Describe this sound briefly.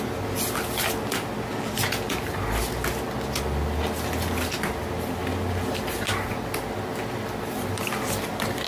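Tarot cards being handled and set down on a cloth-covered table.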